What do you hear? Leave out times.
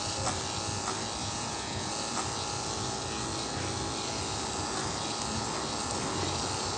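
Andis two-speed corded pet clippers fitted with a 3¾FC blade, running steadily with an even electric buzz as they cut through a dog's coat on its back end and tail.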